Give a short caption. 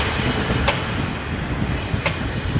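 KiHa 48 diesel railcar train running away over station pointwork.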